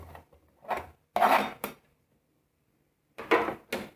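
Short scrapes and knocks of a knife scraping chopped onion and garlic off a cutting board into a multicooker's bowl, in four brief bursts with silence between, the loudest about one and a half seconds in.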